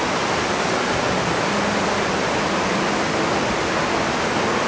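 Artificial rock waterfall pouring into an ornamental pond: a steady rushing of falling water.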